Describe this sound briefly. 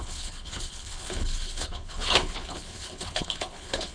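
Plastic shrink-wrap crinkling and tearing as a sealed trading-card box is unwrapped and its cardboard lid opened: a run of irregular crackles and small clicks.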